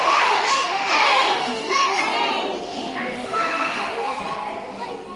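Many young children's voices talking and calling out at once, an overlapping chatter with no single clear speaker.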